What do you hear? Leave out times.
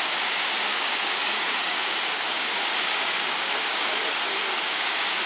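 Waterfall pouring down a rock slab: a steady, loud rush of white water.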